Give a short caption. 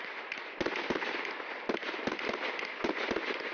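Aerial firework shells bursting.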